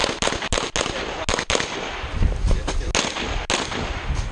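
Glock 34 9mm pistol firing about eight shots in quick strings: four fast shots in the first second, a close pair, then two more spaced about half a second apart.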